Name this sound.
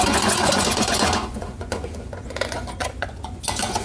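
sanitizer bucket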